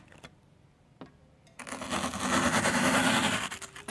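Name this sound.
foam cutting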